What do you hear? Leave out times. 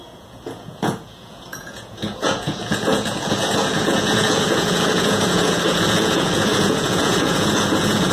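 Sewing machine running, stitching a seam through two layers of cotton fabric.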